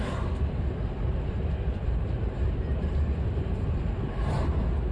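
Steady low rumble of a bus at road speed heard from inside the cabin: engine and tyre noise. Two brief swells of rushing noise, one just after the start and one near the end.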